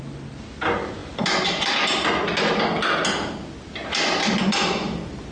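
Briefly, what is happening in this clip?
Hand tools and metal parts working on a car's upper control arm mount: several bursts of metallic clicking and clanking as the bolts are loosened to take a camber shim out.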